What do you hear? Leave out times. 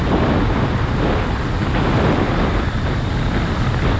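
Steady wind rushing over the microphone from riding in the open back of a moving ute taxi, with the truck's engine and road noise underneath.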